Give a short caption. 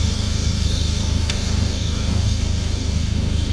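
Car engine idling with a steady low hum.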